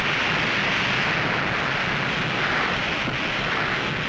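Continuous loud rumble of an atomic explosion on the film's soundtrack: a steady, dense noise with no separate blasts or pauses.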